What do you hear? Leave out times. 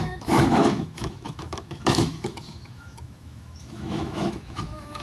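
Hands handling a boxed Funko Pop in a clear plastic protector case close to the microphone.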